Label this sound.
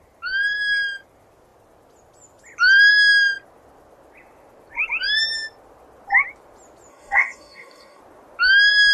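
sloth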